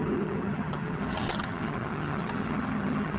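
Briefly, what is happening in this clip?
Metal tongs handling a crushed aluminium beer can of charring cloth as it is lifted off a burning wood stove.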